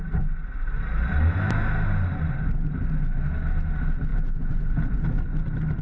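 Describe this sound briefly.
Steady loud rumble and wind noise from a low-mounted action camera travelling fast along a gravel road.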